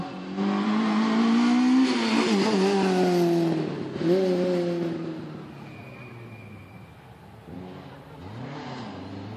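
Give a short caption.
Rally cars at full speed on a tarmac stage, engines revving hard and rising and falling in pitch through gear changes as they pass.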